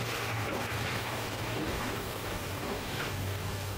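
Rottweiler panting softly over a steady low hum.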